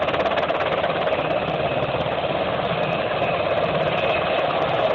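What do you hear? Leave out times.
US Navy H-60 Seahawk helicopter running on the ground, its twin turboshaft engines and rotors turning steadily, with a high turbine whine over the rotor noise.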